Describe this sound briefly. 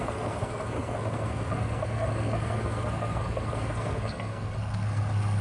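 Heavy diesel engine of road-building machinery running with a steady low drone.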